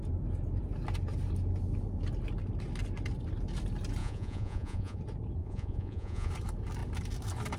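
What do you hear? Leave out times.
Steady low rumble inside a car cabin, with scattered small clicks and scrapes of food being handled and eaten from a paper tray.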